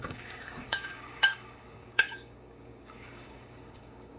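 Marinated chicken pieces slid from a plate into a stainless steel pot with a soft thud, followed by three sharp clinks against the metal pot, about one, one and a half, and two seconds in.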